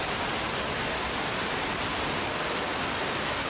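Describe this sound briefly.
Steady, even hiss with no distinct sounds: the background noise and room tone of an unattended monitoring recording.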